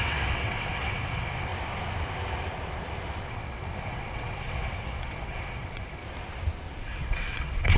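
Wind rushing over the camera microphone as a skydiver glides down under an open parachute, slowly easing off as the canopy slows. About eight seconds in come a few loud thumps as he touches down and falls onto his back.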